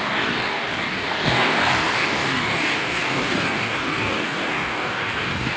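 Steady wash of surf breaking on a sandy beach, with wind rumbling on the microphone.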